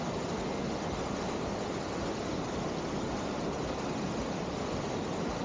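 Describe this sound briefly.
Steady rush of a swollen mountain stream, running high with extra water after heavy rain a week earlier.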